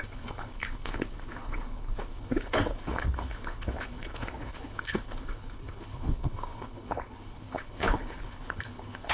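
Close-miked wet mouth sounds of someone eating a soft clay paste: sticky chewing and mouth noises, with a few sharp clicks, over a steady low hum.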